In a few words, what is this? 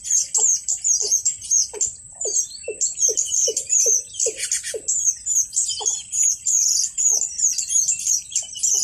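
bird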